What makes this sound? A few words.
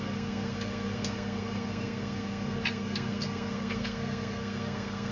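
cat claws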